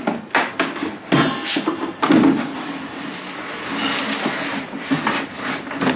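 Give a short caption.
Irregular knocks and clunks of a small benchtop wood lathe being unhooked from a French-cleat wall mount and set down on a wooden stand.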